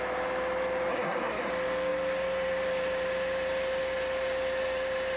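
Dowel-bar slot-cutting machine running, its gang of saw blades cutting slots across a concrete pavement joint. It makes a steady whine at one pitch over a constant hiss.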